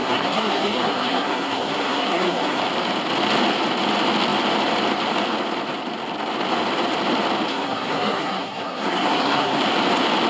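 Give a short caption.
Heavy rain falling on a car's roof and windows, heard from inside the cabin.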